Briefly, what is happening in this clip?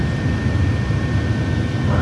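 Steady low rumble of an Airbus A350-900 airliner cabin in flight on approach to landing.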